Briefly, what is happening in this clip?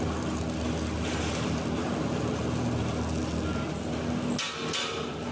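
Automatic submerged-arc welding rig running on an LPG cylinder's circumferential seam, a steady machine hum with a noisy hiss.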